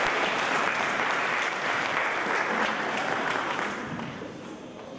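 Audience applauding in a hall, fading out over the last couple of seconds.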